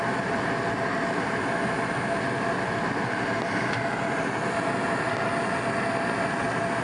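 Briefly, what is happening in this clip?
Steady cabin noise of a McDonnell Douglas MD-88 airliner in flight: the even rush of its rear-mounted Pratt & Whitney JT8D turbofans and airflow, with a steady hum tone running through it.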